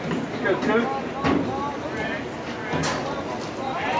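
Indistinct voices of players and spectators calling out during a lacrosse game, with two sharp knocks about a second and a half and three seconds in.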